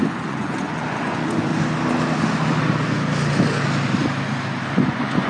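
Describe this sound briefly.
Steady road-traffic noise that grows gradually louder.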